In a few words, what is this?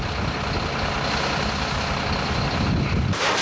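fire engine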